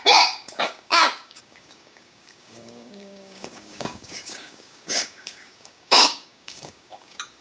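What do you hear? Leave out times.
Pug barking in quick groups of three to five short, sharp barks, with single barks in between and quieter, lower pitched grumbling noises in the gaps, its voice shifting pitch from bark to bark as it barks at a cat.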